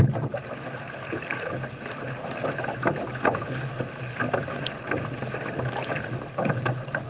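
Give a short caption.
Water rushing and splashing against a small sailing catamaran's hulls as it sails, with frequent sharp knocks and slaps from the chop.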